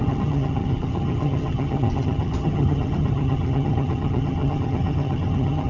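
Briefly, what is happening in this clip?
Interior ride sound of a Nissan Diesel Space Runner RA city bus: the diesel engine running steadily under way, with a low drone and road noise.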